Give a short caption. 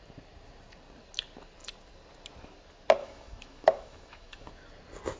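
Scattered soft clicks and taps of a metal spoon in a plastic blender jar, with small mouth sounds as thin salsa is tasted from the spoon.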